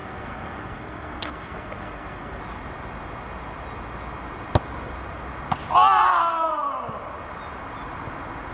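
A football struck twice on a hard outdoor court, two sharp thuds about a second apart, followed at once by a loud shout from a player that falls in pitch over about a second.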